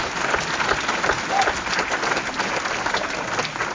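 Audience applauding, many hands clapping in a dense, steady patter.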